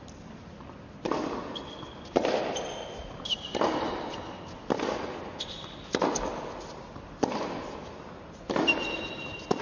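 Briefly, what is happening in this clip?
Tennis rally on an indoor hard court.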